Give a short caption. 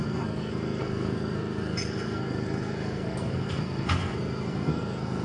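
Steady engine drone, with a few light knocks scattered through it.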